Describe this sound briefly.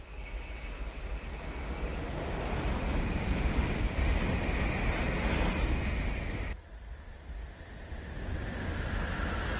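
Shinkansen bullet trains passing at speed.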